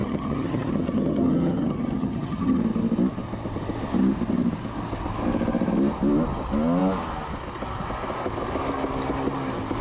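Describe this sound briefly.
Dirt bike engine revving up and dropping off again and again as the throttle is worked over rough trail, heard from on the bike.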